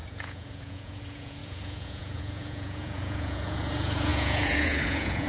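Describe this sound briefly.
A small Tata pickup truck drives past on an asphalt road.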